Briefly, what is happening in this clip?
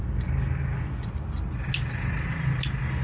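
Sharp clicks as a green chalcedony bangle with silver fittings is handled and turned in the fingers.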